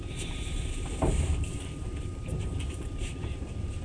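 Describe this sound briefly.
Moving passenger train heard from inside the carriage: a steady low running rumble.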